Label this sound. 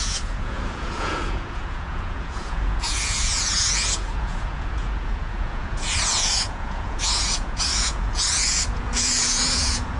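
spray can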